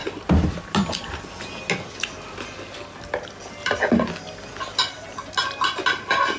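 Metal spoon and fork clinking and tapping against ceramic plates and bowls during a meal: scattered, irregular light clicks, a few with a short ring.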